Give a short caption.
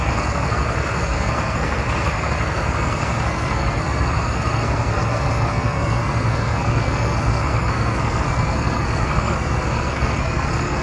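Heavy diesel truck engine idling steadily.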